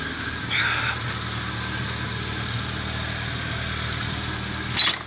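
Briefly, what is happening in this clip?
Car engine running, its accessory belt driving the water pump and power-steering pump, with a steady noise from the water pump's worn pulley.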